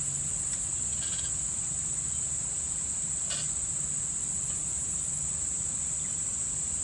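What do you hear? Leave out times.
Steady high-pitched chorus of insects trilling.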